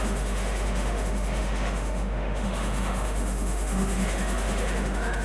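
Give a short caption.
Pencil shading on paper: repeated scratchy back-and-forth colouring strokes, over a steady low hum.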